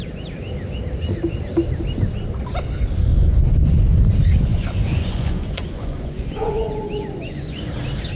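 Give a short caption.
Birds calling from the marsh grass: a quick run of short, repeated high chirps.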